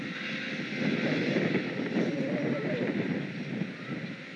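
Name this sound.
wind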